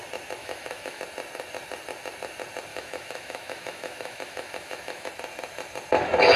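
Spirit box (ghost box) scanning through radio stations: an even, choppy pulsing of static about five times a second. Near the end a much louder burst of sound breaks in.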